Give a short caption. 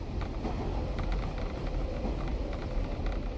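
Cabin noise of a KiHa 47 diesel railcar under way: a steady low rumble from the running gear and engine, with frequent small clicks and creaks from the carriage.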